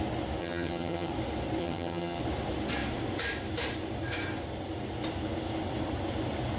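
Gas wok burner running with a steady low rumble under a wok of water spinach being stir-fried, while a metal ladle clinks and knocks against the wok a few times, the loudest strike about three and a half seconds in.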